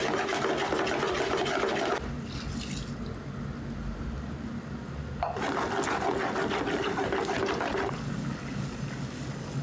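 Minced chicken being stirred fast with a wire whisk in a hammered aluminium saucepan, the whisk scraping and rattling against the pan in two bursts of about two and a half seconds each. Between the bursts there is a quieter steady cooking noise from the pan.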